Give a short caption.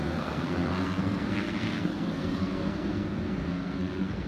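A pack of small racing motorcycles at high revs, pulling away just after a race start, their engine notes overlapping in a loud, steady drone.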